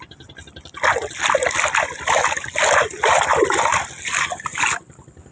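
Sea water splashing and sloshing as a landing net holding a freshly caught squid is swished through the shallows to rinse it. It starts about a second in and stops about five seconds in.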